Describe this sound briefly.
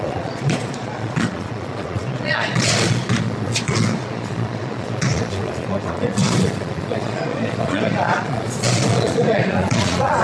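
A basketball bouncing on an outdoor hard court, heard as scattered sharp knocks, amid background chatter from players and spectators.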